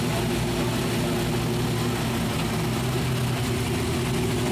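Square-body pickup truck's engine running steadily at low revs with a deep, even rumble, as the truck sits or creeps along a dirt pulling track.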